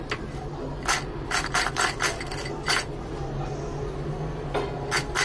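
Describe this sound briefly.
Crisp deep-fried spinach pakoras crackling and rustling as fingers pick through them in a glass bowl.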